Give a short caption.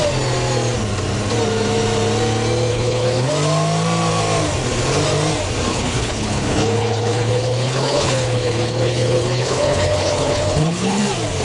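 Supercharged Yamaha YXZ1000R side-by-side's three-cylinder engine running under way, heard from inside the cab. The revs mostly hold steady but climb and drop back a few times.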